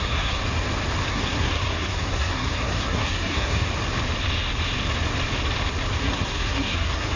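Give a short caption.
Loud, steady rush of freefall wind buffeting the microphone of a body-mounted camera.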